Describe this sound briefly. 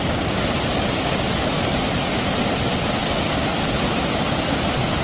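A waterfall in spate: a heavy flow of muddy water rushing steadily down broad stepped rock ledges, the sound of water at high flow.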